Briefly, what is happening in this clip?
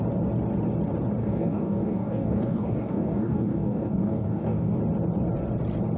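Steady engine and tyre noise of a car cruising on an expressway, heard inside the cabin.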